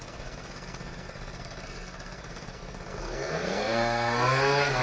audresseles, zweitakter in enger gasse
typischer französischer zweitakter, rasant in enger gasse
fieldrecordings international: social ambiences/ listen to the people - in & outdoor nearfield recordings